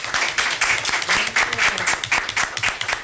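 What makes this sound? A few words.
applause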